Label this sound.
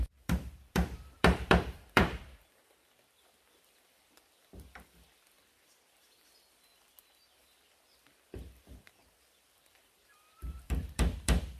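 hammer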